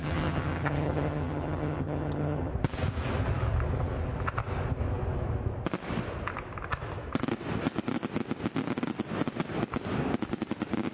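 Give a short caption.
Daytime aerial fireworks shells bursting in a continuous barrage of bangs and crackling.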